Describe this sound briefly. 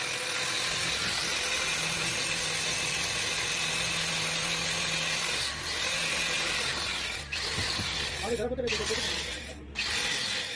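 Electric angle grinder with an abrasive disc grinding rust and old gasket residue off the deck face of a cylinder head, throwing sparks.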